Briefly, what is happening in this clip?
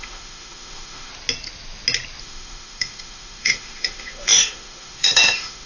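Knife and fork clinking and scraping against a plate while cutting eggs in sauce: scattered sharp clinks.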